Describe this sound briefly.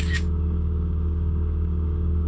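Steady drone of a Cessna 172's engine and propeller in the cabin.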